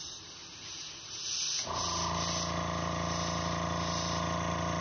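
Airbrush spraying paint in short hisses through a stencil. About two seconds in, an air compressor switches on and runs with a steady hum, the loudest sound from then on.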